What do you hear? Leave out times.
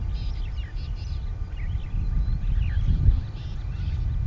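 Wild field ambience.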